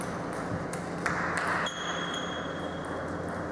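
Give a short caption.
Table tennis rally: the plastic ball clicks off rackets and the table in quick irregular succession, with short high squeaks between the hits.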